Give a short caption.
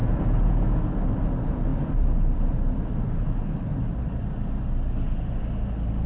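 Ford Ranger pickup heard from the driver's seat.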